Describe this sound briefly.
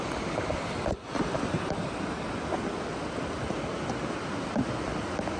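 Steady rain falling, an even hiss.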